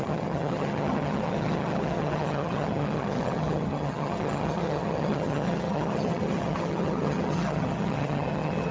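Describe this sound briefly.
Freight train of tank cars rolling past close by: a steady loud rumble and clatter of steel wheels on the rails, with faint high-pitched wheel squeals now and then as the train takes the curve.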